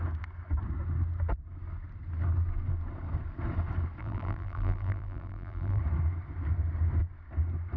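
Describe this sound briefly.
Wind and rushing water on a surfboard-mounted GoPro in its waterproof housing while the board rides a wave: a loud, steady low rumble under a hiss of water, with frequent small knocks from spray and chop hitting the housing.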